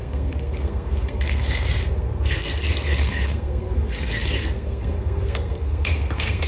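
Fishing reel being wound in short spells, a ratchety whirring that starts and stops about once a second, over a steady low hum.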